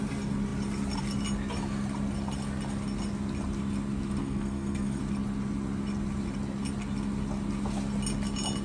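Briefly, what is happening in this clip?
Labrador puppy eating rice with gravy from a stainless steel bowl.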